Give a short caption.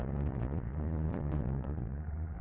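Motorcycle engine running under way while riding, with wind rushing over the microphone.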